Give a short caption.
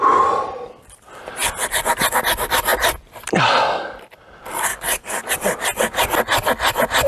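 Cheap hand saw cutting through a standing dead, dry tree trunk in quick back-and-forth rasping strokes, with two short pauses.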